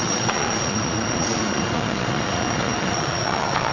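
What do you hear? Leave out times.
Steady running noise of a foundry melting furnace and its fume-extraction hood, with a thin, steady high whine over it.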